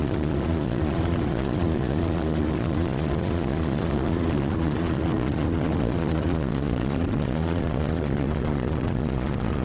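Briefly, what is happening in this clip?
2014 Kawasaki ZX-14R inline-four with an Akrapovic full exhaust running hard in top gear at about 270 km/h, its steady drone creeping up in pitch.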